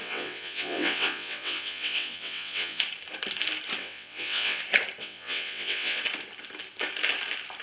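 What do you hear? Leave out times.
Parcel wrapping being torn open and pulled off by hand: continuous irregular crinkling and crackling of taped paper and plastic packaging.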